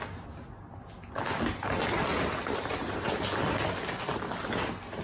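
Rustling and crinkling of a gift bag and packaging being handled and rummaged through, starting about one and a half seconds in and lasting a few seconds.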